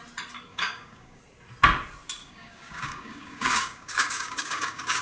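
Kitchen dishes and glass jars being handled at a cupboard: scattered clicks and knocks, a heavier knock about two seconds in, then a run of clinking and rattling near the end.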